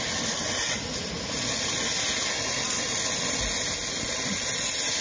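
Steady hiss of a pot of vegetables cooking over a portable gas stove, with a brief dip about a second in.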